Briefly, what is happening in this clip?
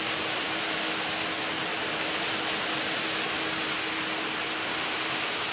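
YGA-1 direct warping machine running: a loud, steady hiss with a steady hum-like tone underneath.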